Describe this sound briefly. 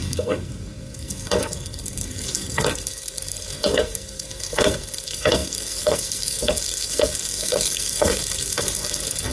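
Sfenj dough sizzling as it deep-fries in hot oil in a frying pan.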